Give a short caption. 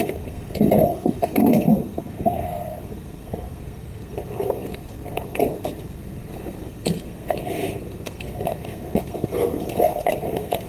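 Footsteps squelching in soft tidal mud as a person in chest waders walks close by. The steps come irregularly.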